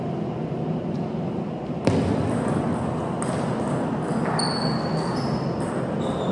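Table tennis balls clicking off rackets and the table, with short high pings on the bounces; the hits start about one and a half seconds in and come irregularly.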